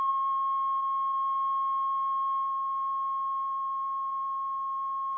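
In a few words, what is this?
test tone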